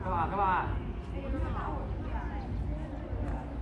A group of students gathered noisy conversation, Sony ECM-MS907, Sony Hi-MD MZ-RH1 (SoundMap20120329- 29)